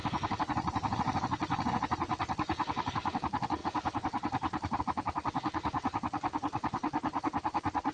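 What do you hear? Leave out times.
Portable butane-cartridge gas heater's ceramic burner spluttering in rapid, steady pulses.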